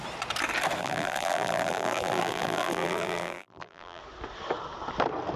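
Skateboard wheels rolling over a concrete skatepark surface, a steady grinding rumble with scattered clicks. It cuts off suddenly about three seconds in, then the rolling resumes more quietly, with one sharp clack of the board about four and a half seconds in.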